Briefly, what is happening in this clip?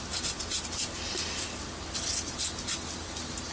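A ceramic kitchen knife shaving the skin off a cucumber on a plastic cutting board.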